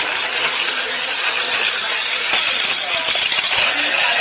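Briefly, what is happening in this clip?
A battery-powered toy train's small motor and gears run steadily, heard right on board.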